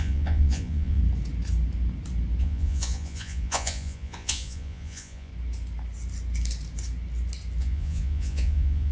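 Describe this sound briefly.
Origami paper being handled and folded by hand: soft rustling with scattered sharp crackles as the paper is creased and tucked, over a low rumble.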